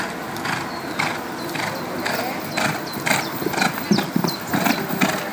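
A horse's hooves thudding on a sand arena at a canter, getting louder from about four seconds in as the horse comes closer.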